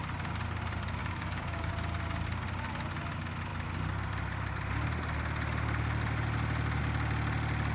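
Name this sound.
tractor engine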